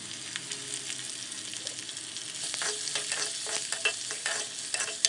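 Chopped onions sizzling in hot oil in a clay kadai. From about three seconds in, a steel spatula stirs them, scraping repeatedly against the pot over the steady sizzle.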